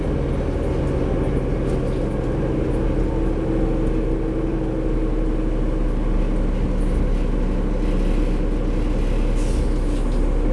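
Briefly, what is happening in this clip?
Heard from inside the cabin, a New Flyer D40LF bus's Cummins ISL diesel engine runs steadily at idle.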